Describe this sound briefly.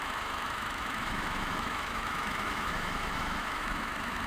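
Scooter running steadily along a road.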